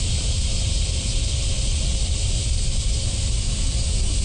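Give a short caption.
Outdoor ambience: a steady low wind rumble on the microphone under a constant high-pitched drone of insects.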